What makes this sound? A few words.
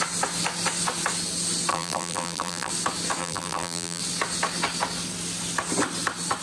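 hammering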